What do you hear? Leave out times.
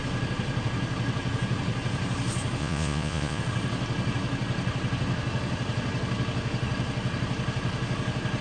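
Mercedes-Benz Citaro C2 LE city bus's OM 936 six-cylinder turbodiesel idling with a rough, rattling sound.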